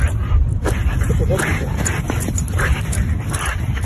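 French bulldog digging in sand, its paws scraping in quick scratchy strokes, with short whimpers. Wind rumbles on the microphone underneath.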